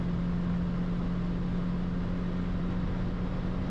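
Volvo 940's 2.3-litre naturally aspirated four-cylinder petrol engine pulling hard at high revs in fourth gear, heard from inside the cabin at motorway speed. It makes a steady drone over loud wind and tyre noise.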